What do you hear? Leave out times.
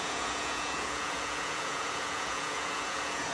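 Handheld hair dryer blowing steadily, a rush of air with a steady whine through it.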